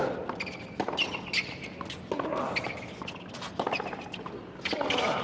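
Tennis ball struck back and forth in a rally on a hard court: sharp racket hits about every second to second and a half, with quieter ball bounces between them.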